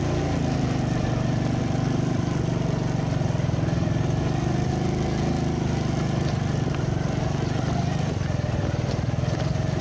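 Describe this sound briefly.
Small motorcycle engine running steadily while riding along.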